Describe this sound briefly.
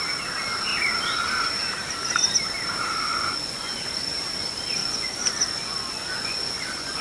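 Dawn chorus in the Tanzanian bush: many birds calling and chirping at once.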